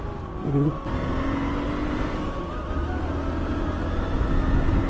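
Motorcycle engine running steadily while riding, with low wind and road rumble, and a short voice sound under a second in.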